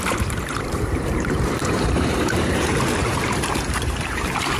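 Shallow seawater splashing and sloshing around a large sea turtle thrashing while hands hold it down, with scattered sharp splashes.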